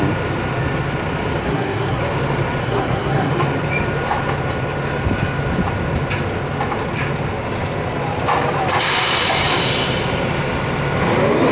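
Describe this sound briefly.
Concrete mixer truck.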